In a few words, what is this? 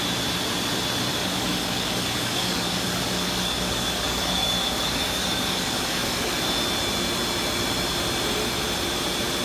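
machinery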